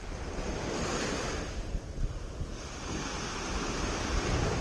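Small waves breaking and washing up a sandy beach, the wash swelling about a second in and again from about three seconds, with wind buffeting the microphone.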